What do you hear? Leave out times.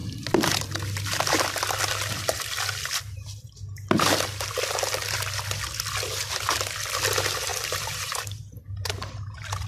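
Dry red dirt crumbling in the hands and pouring into a tub of water: a hissing trickle of grains hitting the water.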